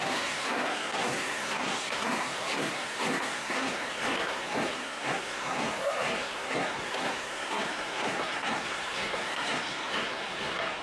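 Southern Railway S15-class steam locomotive No. 825 pulling away with its train: regular exhaust beats that come quicker and fade as it draws off, with steam hissing, while the coaches roll past.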